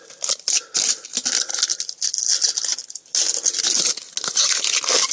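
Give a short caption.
Foil wrapper of a Topps baseball card pack crinkling and tearing as it is ripped open.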